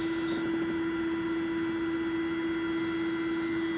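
Steady, loud cockpit drone with one constant hum running through it, and a brief high hiss just after the start.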